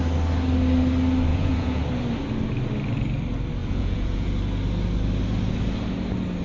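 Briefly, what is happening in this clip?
Bus engine running while driving through city traffic, its pitch rising and falling as it speeds up and slows, over steady road noise.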